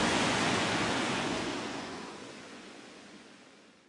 Monophonic's Capture of Rain in Paris with a lot of circulation cars/bus/etc...